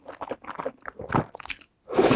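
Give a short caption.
Close-miked eating of Samyang Carbo Buldak stir-fried instant noodles: several long, loud slurps of the thick, creamy noodles, with wet chewing between them.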